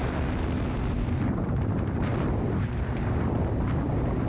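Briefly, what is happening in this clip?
Heavy wind buffeting on the microphone of a moving motorcycle, a loud steady rumble, with the motorcycle's engine running faintly underneath.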